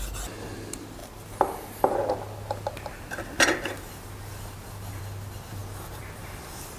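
A few light clicks and taps, with soft rubbing, as a felt primer dauber is worked over a small aluminium bracket, most of them about one and a half to three and a half seconds in. A steady low hum runs underneath.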